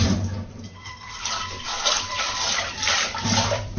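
Kitchen tap running into a stainless-steel sink while utensils are rinsed under it, the water splashing unevenly.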